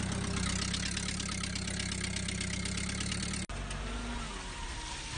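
Truck engine idling, steady and close. After a cut about three and a half seconds in, heavy machinery runs more distantly, with a wavering whine and one sharp click.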